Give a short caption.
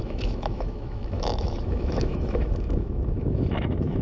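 Recumbent trike rolling along a paved path: a steady low rumble of wind on the bike-mounted microphone and tyre noise, with scattered small clicks and rattles from bumps in the pavement.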